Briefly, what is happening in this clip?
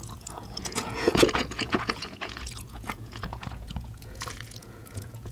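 Close-miked chewing, slurping and wet mouth sounds of someone eating spicy kimchi stew with chunks of kimchi and pork, with small crunches and scattered utensil clicks.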